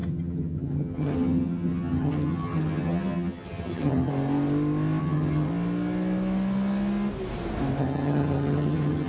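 BMW E46 M3's S54 straight-six with a CSL intake airbox, heard from inside the cabin under hard acceleration. The revs climb, drop at an upshift about three and a half seconds in, climb again, drop at a second upshift about seven and a half seconds in, then pull again.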